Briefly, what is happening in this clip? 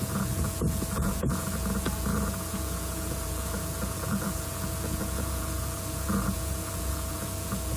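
Steady low electrical hum with a thin steady tone above it, the background noise of a desktop recording setup.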